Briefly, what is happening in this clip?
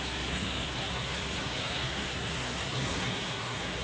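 Busy city-street traffic: jeepneys, vans and buses running slowly and idling in a jam.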